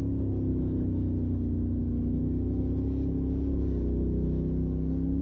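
Polaris RZR Turbo side-by-side's engine running steadily at moderate revs: a constant drone whose pitch rises and falls only slightly.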